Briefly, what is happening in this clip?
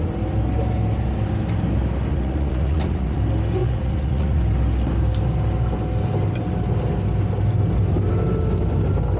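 Twin Suzuki outboard motors of a towboat running under throttle while towing, with water rushing in the wake.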